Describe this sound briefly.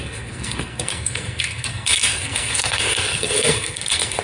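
Cardboard packaging being torn and peeled apart by hand, with packing tape ripping and many short crackles and snaps.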